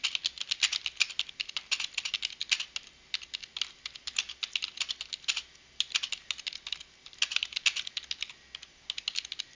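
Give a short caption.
Typing on a computer keyboard.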